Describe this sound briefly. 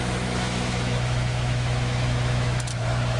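Naturally aspirated four-cylinder 30 kW diesel generator running steadily while under load test.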